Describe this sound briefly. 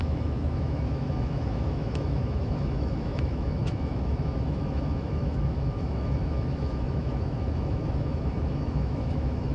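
Steady cabin noise aboard a Bombardier CRJ-700 airliner on approach: a low rumble of airflow and its two tail-mounted turbofan engines, with faint steady whining tones above it. A few faint clicks come and go.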